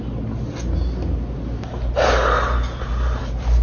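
A woman's heavy, audible breath about two seconds in, lasting about a second, from being hot and short of breath after wearing a face mask.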